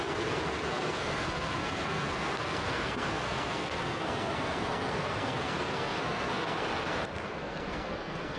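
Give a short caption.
River rapids rushing through a wooded gorge.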